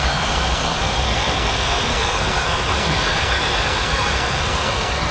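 Ford 351M V8 running with a steady exhaust rush, heard right at the tailpipe as it blows white smoke and black water, which the mechanics take for a bad head gasket letting oil and water mix.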